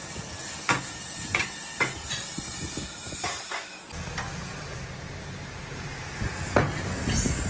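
Sharp metallic knocks and clanks of sheet-steel silencer tubes being handled, over a steady low workshop hum. There are several knocks in the first half and a couple more near the end.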